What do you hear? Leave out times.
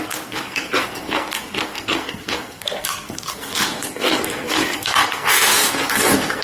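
A person eating close to the microphone: several loud slurps as strips of saucy beef tripe and omasum are sucked in from the bowl, with wet chewing and lip smacks between them.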